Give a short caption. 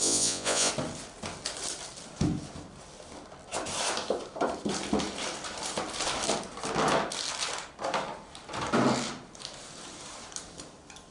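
Cardboard hobby boxes of trading cards being cut open and handled: scraping, rustling and irregular knocks.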